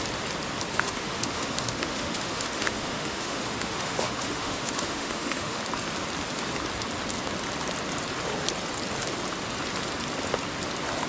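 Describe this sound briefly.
Steady rain falling, a continuous hiss with scattered drips and small ticks, a few sharper ones standing out.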